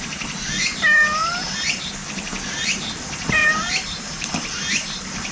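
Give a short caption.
Silver tabby cat meowing.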